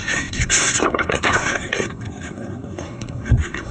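Paper pages of a hardcover picture book turned by hand, rustling and scraping for about a second, with a soft low thump near the end.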